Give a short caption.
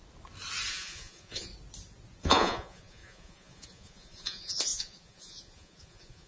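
Hands working slime and foam beads: scattered quiet crackles, clicks and squishes.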